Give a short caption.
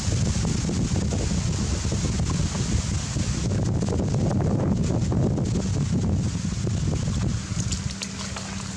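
Wind buffeting the camera microphone.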